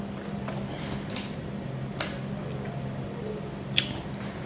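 Eating sounds: a fork picking at food in a poke bowl, with a small click a couple of seconds in and a sharper one near the end, over a steady low hum.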